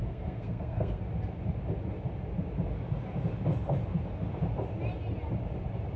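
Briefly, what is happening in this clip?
Passenger train running along the track, heard from an open coach doorway: a steady low rumble of wheels on rails with scattered clicks and knocks from the wheels and running gear.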